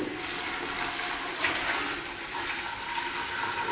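Hot water poured in a steady stream from a saucepan into a stainless steel stockpot of browned meat and onions, adding the water for the couscous broth.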